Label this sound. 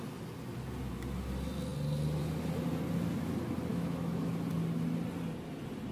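vehicle engine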